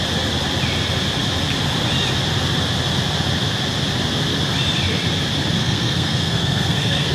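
Steady high-pitched insect drone, with a few faint short chirps scattered over it.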